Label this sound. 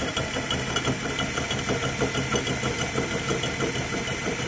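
electric drill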